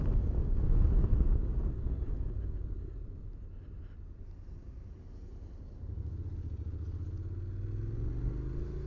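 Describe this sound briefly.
Honda NC750X parallel-twin motorcycle on the move, heard under steady wind and road rush on the camera microphone.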